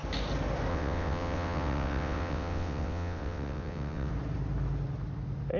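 Lifted Jeep CJ7's 5.3 LS V8 running steadily on the move, with heavy tyre and road noise from large off-road tyres on a dirt road. It starts suddenly just after the start and cuts off abruptly just before the end.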